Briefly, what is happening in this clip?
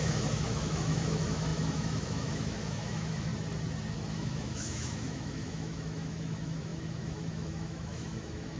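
A motor vehicle driving past.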